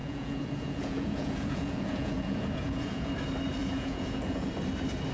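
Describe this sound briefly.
Canadian Pacific diesel freight locomotives passing close by with a steady engine drone.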